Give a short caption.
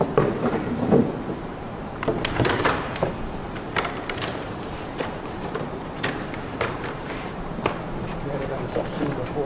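Irregular sharp wooden knocks and clatter as canoe ribs and planking are worked and driven down into a birchbark canoe hull, with people talking in the background.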